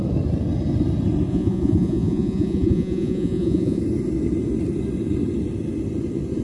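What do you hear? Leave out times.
Propane burner of a homemade foundry furnace running steadily at full heat while aluminium melts in the crucible: a loud, even, deep rushing noise.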